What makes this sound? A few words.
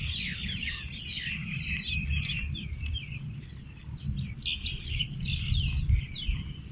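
birds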